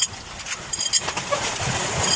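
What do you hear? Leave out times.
Rustling.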